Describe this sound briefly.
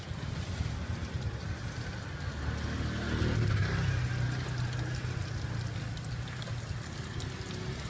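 Street traffic: a low rumble with two motor vehicles passing.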